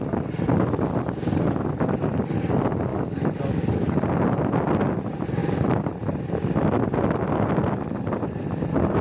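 Wind buffeting the microphone on a moving vehicle, over the steady running noise of the vehicle itself.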